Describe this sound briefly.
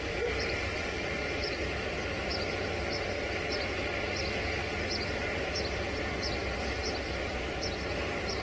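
Low, steady rumble of a rail track maintenance machine's engine running as it creeps along the track.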